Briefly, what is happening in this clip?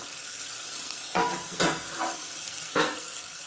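Chopped onion, garlic and ginger sizzling in butter in a stainless steel pot.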